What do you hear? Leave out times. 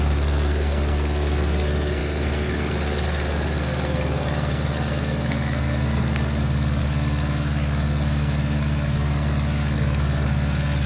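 Farm tractor's diesel engine running steadily under load as it drives a rear-mounted bund-forming implement through wet paddy mud.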